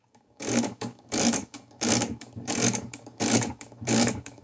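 Original Odhner Model 7 pinwheel calculator's crank handle being turned over and over, about six full turns roughly 0.7 s apart starting half a second in. Each turn is a whirring clatter of the pinwheels and register gears, cranked repeatedly to carry out a division by repeated subtraction.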